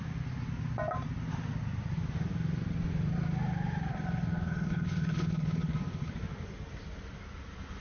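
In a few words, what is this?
vehicle engine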